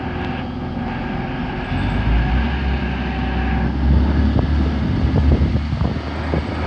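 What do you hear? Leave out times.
Class 185 diesel multiple unit pulling away from the platform.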